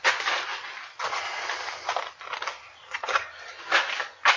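Irregular rustling and scuffing from hands and a sleeve working close by, as a plastic bottle of brake fluid is picked up, with a few sharp scrapes among them.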